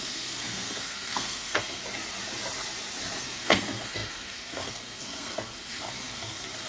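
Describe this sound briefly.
Onion masala frying in oil in a kadai, sizzling steadily.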